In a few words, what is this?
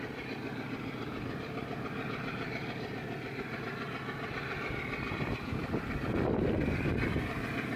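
diesel locomotive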